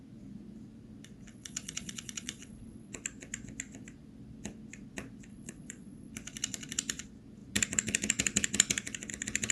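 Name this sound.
keyboard switches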